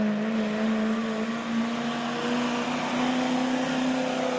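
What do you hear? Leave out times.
Diesel pickup trucks pulling a weight-transfer sled at full throttle. The first, a Duramax-powered Chevrolet Silverado, runs hard.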